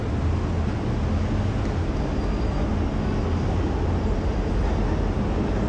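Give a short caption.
Steady city street traffic noise with a low, constant engine hum.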